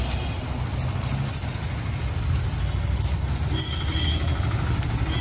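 A vehicle engine running nearby on the road, a steady low rumble, with short light clicks now and then.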